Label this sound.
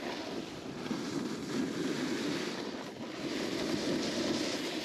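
wind and snow sliding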